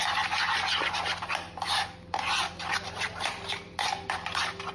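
A hand mixing a thick marinade of roasted gram flour and hung curd in a bowl: repeated wet rubbing and squishing strokes, with a few sharp ticks.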